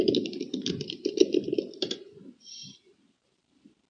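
Typing on a computer keyboard: a quick, faint run of key clicks for about two seconds, ending with one sharper keystroke as Enter is pressed, then a brief faint rustle just before three seconds in.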